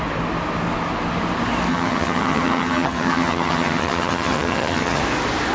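City street traffic noise, with a motor vehicle's engine hum heard from about half a second in until past the middle. A single sharp click comes about halfway through.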